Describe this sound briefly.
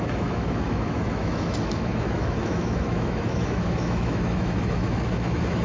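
Busy city street traffic: a steady low engine hum from vehicles running close by.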